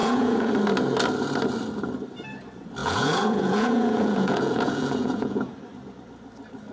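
Chassay-tuned Chevrolet Corvette C6 V8 revved twice through its quad exhaust, each rev climbing quickly, holding briefly, then falling back, with a few sharp pops. It settles to an idle before the sound cuts off near the end.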